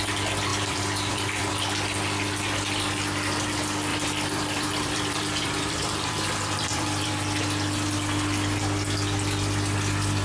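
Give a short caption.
Water bubbling and splashing in koi holding tanks from aeration and the filter's return flow, over a steady low hum of the pumps.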